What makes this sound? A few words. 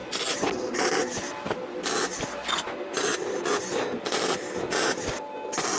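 welder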